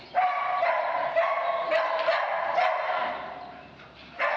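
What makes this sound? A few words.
dog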